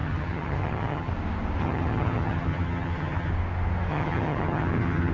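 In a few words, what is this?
road traffic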